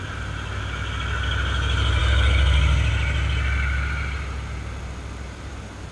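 A car driving past on the road: its engine rumble and tyre noise build to a peak about two and a half seconds in, then fade away.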